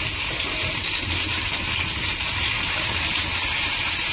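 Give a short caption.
Rava-coated pomfret shallow-frying in hot oil in a cast-iron pan.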